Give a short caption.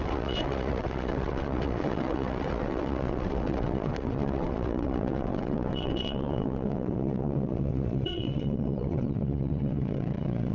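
Motorcycle engine running under way with wind rushing over the microphone.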